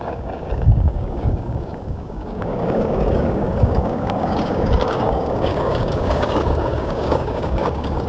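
Active basalt lava flow recorded on site: wind rumbling on the microphone, with crackling and clinking from the cooling lava crust as it breaks and shifts. The sound grows louder about three seconds in.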